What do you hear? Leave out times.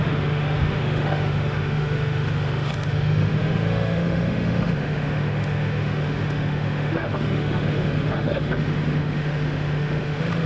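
Mahindra compact tractor's diesel engine running steadily while the tractor is driven.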